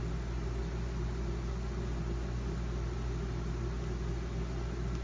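A steady low hum with a faint click near the end.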